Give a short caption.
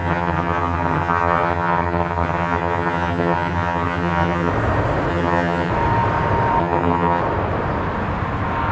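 Boeing 777-200ER's twin jet engines running at close range.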